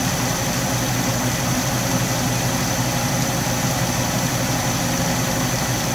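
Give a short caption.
Atlas 10-D metal lathe running steadily, its four-jaw chuck spinning while the tool turns a brass cross feed nut, an even mechanical hum throughout.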